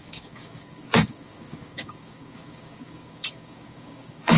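Baseball trading cards being handled and sorted by hand: light rustling, then sharp clicks and snaps of the cards, loudest about a second in and near the end, with a softer one in between.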